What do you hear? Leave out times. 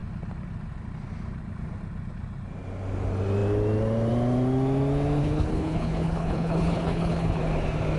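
Kawasaki Z1000SX (Ninja 1000) inline-four engine running at a standstill with a low rumble.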